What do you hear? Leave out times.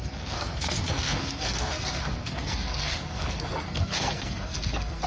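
American Bully dogs panting and scuffling through dry fallen leaves as they jump and tug at a spring-pole rope, with irregular rustles and crackles.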